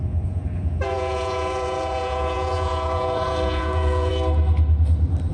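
Union Pacific diesel freight locomotive's air horn sounding one long blast of several tones at once. It starts about a second in and cuts off about four and a half seconds in, over a steady low rumble.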